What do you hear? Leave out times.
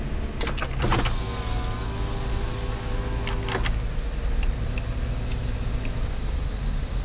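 Car driving, heard from inside the cabin: a steady low engine and road rumble.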